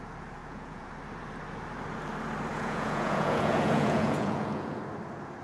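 Oncoming van passing close by, its tyre and engine noise swelling to a peak about three and a half seconds in and then fading, over the steady road noise of the moving car. The sound cuts off abruptly near the end.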